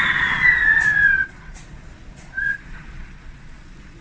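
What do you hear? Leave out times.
Storm wind whistling through window shutters.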